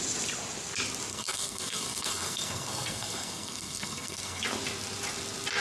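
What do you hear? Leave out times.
Close-miked wet chewing with lip smacks, mixed with light clicks of wooden chopsticks against a metal dipping-sauce bowl as dumplings are dipped and turned. The sound is a run of short sharp clicks and smacks over a faint steady hiss.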